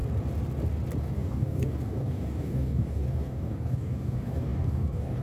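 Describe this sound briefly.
Steady low rumble of tyres and engine heard inside a car's cabin, driving at speed on a wet highway.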